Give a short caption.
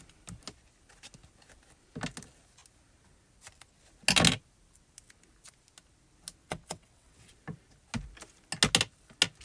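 Hands handling cardstock and pressing small squares of foam tape onto a die-cut paper flower on a craft mat: scattered light clicks, taps and paper rustles, with a few louder handling noises.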